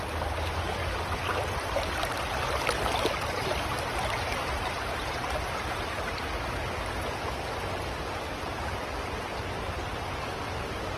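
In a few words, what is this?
stream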